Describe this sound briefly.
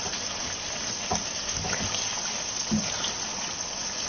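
Wooden spatula stirring chicken and peppers in a nonstick pan of simmering tomato sauce.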